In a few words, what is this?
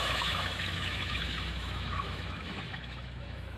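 pouring water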